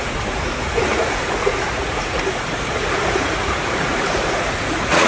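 Low, gentle splashing and lapping of river water as a Muscovy duck swims and paddles across the surface. About four and a half seconds in, loud, heavy splashing breaks in abruptly.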